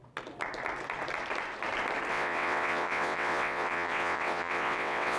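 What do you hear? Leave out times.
Audience applauding.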